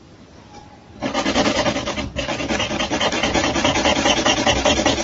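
Quick rubbing strokes of a small model part being abraded by hand. They start about a second in, pause briefly a second later, then carry on.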